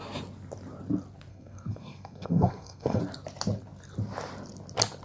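A person chewing a Belgian chocolate seashell with the mouth partly open: irregular wet smacks and small clicks, with one sharper click near the end.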